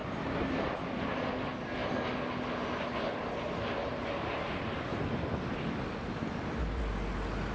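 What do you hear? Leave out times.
Airbus A320 jet airliners passing close: a steady, loud rushing jet noise.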